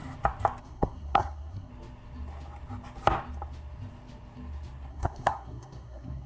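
Chef's knife dicing raw calabaza squash on a wooden cutting board: a series of sharp knocks of the blade through the flesh onto the board, at irregular intervals, the strongest a little over two and a half seconds in.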